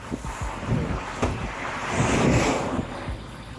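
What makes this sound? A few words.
wind noise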